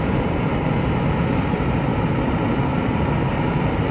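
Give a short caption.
Five-segment solid rocket booster for NASA's Space Launch System firing in a horizontal static test, a steady, unbroken rumble of exhaust noise that holds level throughout.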